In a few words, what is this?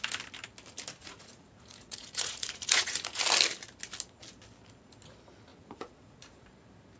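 plastic wrapping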